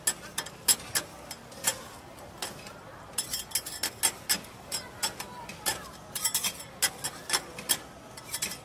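Metal spatulas clacking and scraping on a flat-top steel griddle while prawns and onions are tossed: a run of sharp, irregular clicks, several a second, thickest around the middle and again near the end.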